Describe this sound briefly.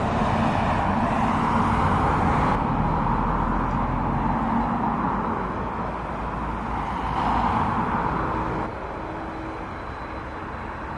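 Airbus A320 jet engines running at taxi power: a steady rumble with a hiss that swells and fades. The sound changes abruptly a few times where the recording is cut.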